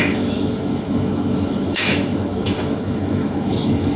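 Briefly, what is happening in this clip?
Eggs being cracked with a steel spoon over a stainless steel bowl: a handful of sharp taps and clinks of spoon on shell and metal.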